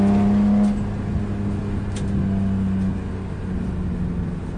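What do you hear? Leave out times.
BMW E46 M3's 3.2-litre inline-six (S54) heard from inside the cabin at full track pace, its pitch rising hard through the gears.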